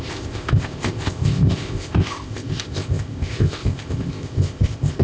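Hands patting, pressing and slapping soft, slack, sticky yeast dough on a granite countertop while gathering it with flour: a string of faint, irregular soft taps and thumps.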